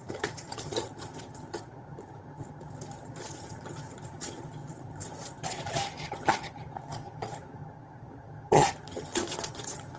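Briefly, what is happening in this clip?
Floam slime, foam beads in glue slime, being kneaded and squeezed by hand: faint, irregular crunching and crackling.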